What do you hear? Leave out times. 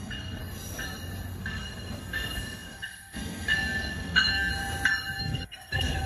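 Amtrak California bilevel passenger train pulling into the platform, cab car first.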